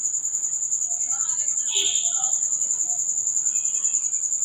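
Steady high-pitched insect trill, pulsing rapidly without a break.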